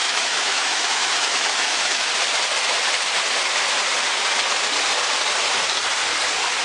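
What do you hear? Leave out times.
Stormwater running through a gross pollutant trap: water pouring from outlet pipes and rushing down a rock-lined channel, a steady hiss of running water with no let-up.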